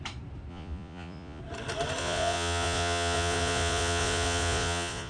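Singer 401A sewing machine sewing a test seam for about three and a half seconds: its motor whine rises as it comes up to speed under rapid, even needle strokes, then it stops sharply near the end. Two light clicks come before it starts. The seam is run to check the upper thread tension being adjusted.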